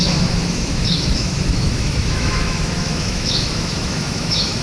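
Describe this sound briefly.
Outdoor ambience: birds chirping in many short, high calls scattered throughout, over a steady low background rumble.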